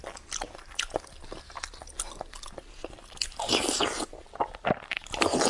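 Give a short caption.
Close-miked eating of braised beef knee bone at double speed: a rapid run of wet chewing and biting clicks as meat and tendon are pulled off the bone, with several louder, longer smacks and sucks. There is a squish of gloved hands working the meat in sauce.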